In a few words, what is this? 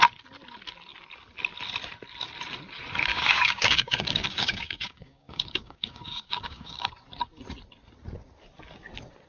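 rustling grass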